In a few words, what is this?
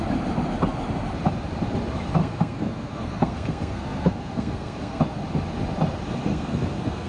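steam locomotive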